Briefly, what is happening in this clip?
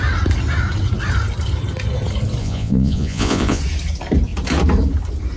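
Handheld phone recording inside a small motorhome: a steady low rumble of handling noise.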